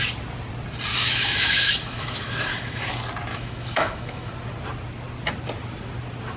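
Hands working a car's headliner overhead: a scraping rub about one and a half seconds in, then a single sharp click a little past the middle, with a few fainter clicks, over a steady low hum.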